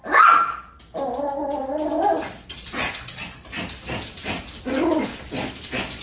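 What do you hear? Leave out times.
Dogs barking and whining: a string of separate calls with short gaps between them.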